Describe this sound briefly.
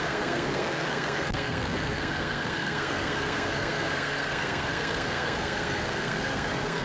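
Drift X170 powered parachute's engine and propeller running steadily and loud on the landing approach, with little change in pitch.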